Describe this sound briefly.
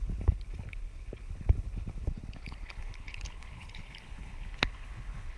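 Muffled low rumble of stream water heard through an underwater camera's housing.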